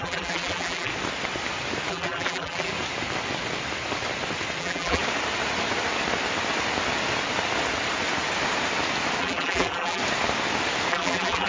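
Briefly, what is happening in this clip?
Heavy rain falling in a steady downpour, heard from under a thatched roof.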